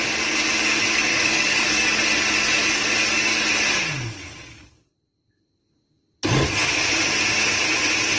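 Stainless-steel countertop blender running steadily as it blends a creamy mushroom liquid. Its motor winds down to a stop a little past three and a half seconds in, starts again abruptly about two seconds later, and winds down again near the end.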